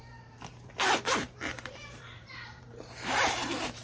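Zipper on a fabric backpack being pulled open, in two runs: one about a second in and another a little after three seconds, opening the main compartment.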